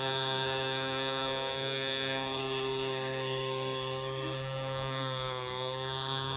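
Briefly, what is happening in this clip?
Ryobi 31cc gas engine of a radio-controlled model airplane turning a 16x8 three-blade prop, running steadily in flight overhead.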